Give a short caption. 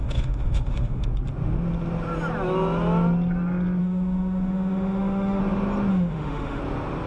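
Citroën DS3's 1.6-litre petrol engine heard from inside the cabin at speed, over tyre and road noise.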